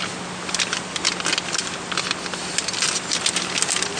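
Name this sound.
crackling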